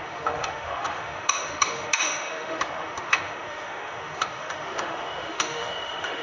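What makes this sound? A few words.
spoon in bowl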